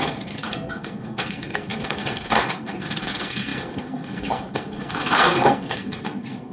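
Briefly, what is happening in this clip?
Cardboard, foam and plastic packing being handled on an electric bike: irregular rustling and crackling with scattered clicks and knocks.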